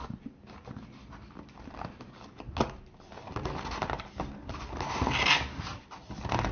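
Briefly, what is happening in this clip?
Stiff cardboard box being handled: the inner tray is pushed and slid out of its tight-fitting sleeve with irregular scraping and rustling, and a few sharp knocks as the box is set against a wooden table.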